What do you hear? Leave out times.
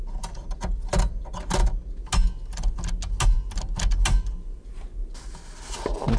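Manual typewriter keys striking one at a time in an irregular rhythm, each a sharp metallic clack, picked up through a magnetic piezo contact microphone on the typewriter's body with a steady low hum beneath.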